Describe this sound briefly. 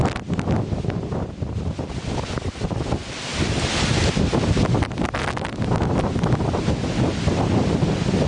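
Gale-force storm wind gusting hard over the microphone, with rough lake waves washing against the shore.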